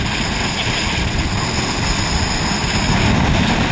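Jet ski running at speed over open water: a steady rush of spray and hull slap mixed with the engine's drone and wind buffeting the microphone, growing a little louder about three seconds in.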